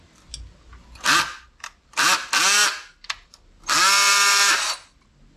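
Cordless drill run with no load in four short trigger pulls. Each pull spins the motor up quickly to a steady whine. The last pull, near the end, runs for about a second.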